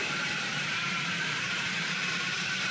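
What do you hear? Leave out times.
Yokomo D-MAX four-wheel-drive RC drift car's electric motor whining, its pitch rising and falling with the throttle, over a steady hiss of its tyres sliding on a tiled floor as it drifts.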